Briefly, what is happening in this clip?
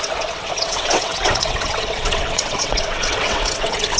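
Water trickling and pouring steadily off a stone edge into a small pond, a continuous splashing flow.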